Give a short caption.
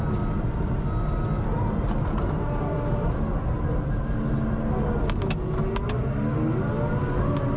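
Caterpillar bulldozer's diesel engine running under load as the blade pushes dirt and stumps, its pitch rising and falling.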